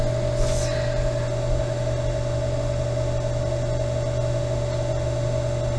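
Electric potter's wheel motor running at a steady speed, a constant hum with a light hiss, as a clay pitcher is shaped on it.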